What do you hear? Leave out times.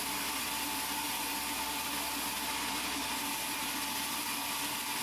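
Large stationary sawmill saw running steadily while it rips a log lengthwise, a constant mechanical drone with a steady whine on top.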